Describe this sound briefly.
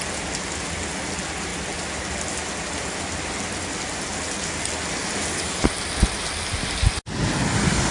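Heavy downpour falling on a paved street and parked cars as a dense, steady hiss.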